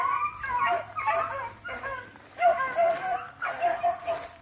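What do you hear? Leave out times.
Several beagles baying in overlapping, repeated calls: the cry of hounds running a rabbit's scent.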